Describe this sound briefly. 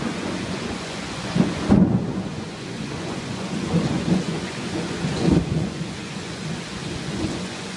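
Heavy rain mixed with small pea-sized hail pouring steadily.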